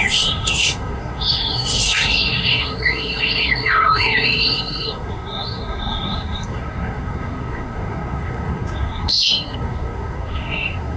Sound effects > Animals
BIRDMisc 32bF Currawong Finch Robin Misc
Sound of birds singing on a suburban morning Recorded on a Zoom F3
morning, cockatoo, finch, rosella, field-recording, birdsong, birds, robin